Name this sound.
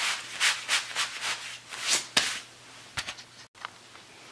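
clothing rustle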